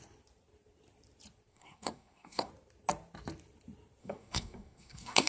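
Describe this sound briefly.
Glossy glue slime squeezed, poked and folded by hand, giving irregular sharp clicks and crackles in bursts, with short quieter gaps between.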